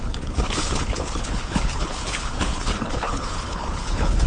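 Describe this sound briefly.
Wind rushing over a chest-mounted action camera's microphone, mixed with the rattle and knocks of a full-suspension mountain bike descending a rough dirt trail at speed. Tyres run over dirt and roots.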